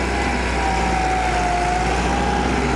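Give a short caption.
Massey Ferguson 375 tractor's four-cylinder diesel engine running steadily under load as it pulls a spring-tine cultivator through dry soil.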